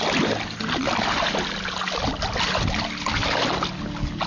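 Irregular splashing and trickling of water around a landing net holding a brown trout in the shallows at the river's edge.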